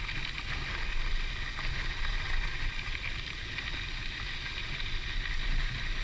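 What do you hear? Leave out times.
Mountain bike rolling along a packed-dirt track: tyre noise and wind rumble on the camera, under the steady high buzz of a Hope Pro 4 rear hub's freewheel, with a few soft knocks from bumps.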